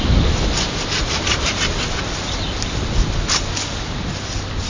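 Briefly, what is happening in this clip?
Light wooden clicks and ticks in scattered runs.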